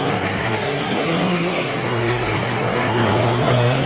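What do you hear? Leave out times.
Several demolition derby car engines running and revving together, their pitches rising and falling over one another.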